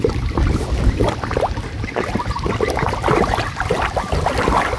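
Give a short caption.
Pangasius catfish thrashing at the water's surface, making constant irregular splashing and slapping.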